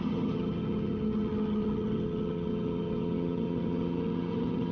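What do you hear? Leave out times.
Motorcycle engine pulling at road speed.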